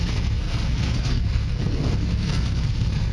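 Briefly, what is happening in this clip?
Wind buffeting a microphone on a moving car, a steady low rumble with the car's running noise under it.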